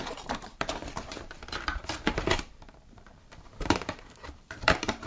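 Crinkling and rustling of a slime kit's packaging being handled, with scattered light clicks and taps; it pauses briefly about halfway through, then starts again.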